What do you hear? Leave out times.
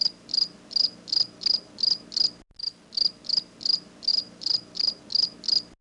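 Insect chirping.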